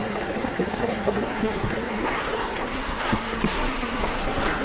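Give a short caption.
Shallow rocky mountain stream babbling over and between boulders, a steady rushing water sound, with occasional short clicks and knocks scattered through.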